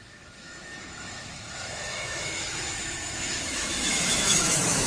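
Airbus A320-214's CFM56 turbofan engines on landing approach, growing steadily louder as the jet comes in low and passes overhead. A whine rides over a rushing jet noise that peaks near the end.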